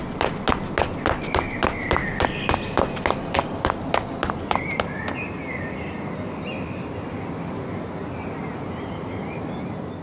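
Footsteps, about three a second, growing fainter over about five seconds until they die away. After that a faint outdoor background with a few thin bird chirps, cut off suddenly near the end.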